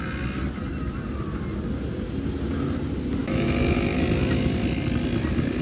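Several quad bikes (ATVs) running, a steady low engine drone that jumps louder about three seconds in.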